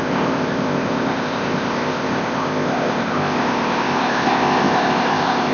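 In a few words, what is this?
traffic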